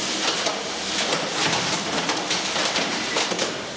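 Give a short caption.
Brokk B90 demolition robot tearing down ceiling boards with its hydraulic sorting grapple: continuous crunching, cracking and clattering of breaking board and falling debris, over a steady hydraulic hum that rises and falls as the arm works.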